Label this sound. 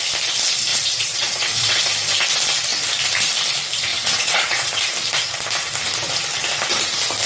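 frying onions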